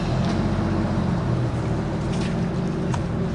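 A 4x4's engine running at steady revs, with a few light clicks in the second half.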